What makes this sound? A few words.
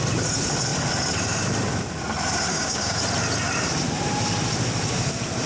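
snowmobile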